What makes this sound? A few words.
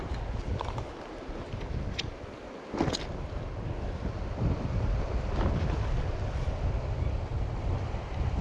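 wind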